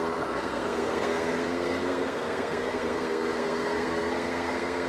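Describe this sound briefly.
Yamaha FZ6 S2's inline-four engine running at a steady riding pace over wind and road rush.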